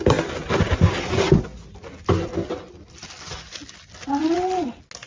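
Cardboard shipping box and bubble wrap rustling and knocking as a bubble-wrapped package is pulled out of the box, with a few knocks in the first second and a half. A brief rising-and-falling tone comes near the end.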